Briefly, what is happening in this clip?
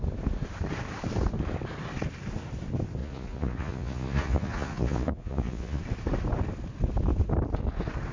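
Wind rushing over the microphone during a fast run down a ski piste, mixed with the hiss and scrape of edges carving the snow.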